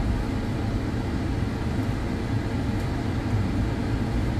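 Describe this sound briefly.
Cabin noise inside a moving car: engine and tyre rumble on a snow-covered road, with a steady hum.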